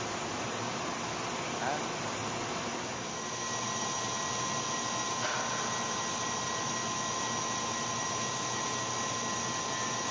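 Bryant high-speed motorized spindle running during its final run-off test: a steady hiss, joined about three seconds in by steady high whine tones that hold to the end.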